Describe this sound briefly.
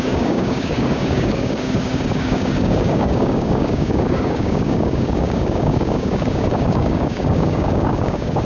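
Wind buffeting the microphone over surf, with a steady motorboat drone as a banana boat is towed across the sea.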